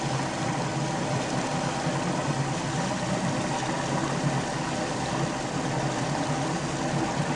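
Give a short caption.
Boat's outboard motor running steadily under way: a constant drone with wind and water hiss over it.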